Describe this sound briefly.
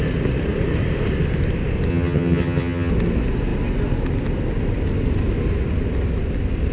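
Busy city street traffic heard from a moving electric scooter: cars and motorcycles running close by, with a steady low rumble throughout.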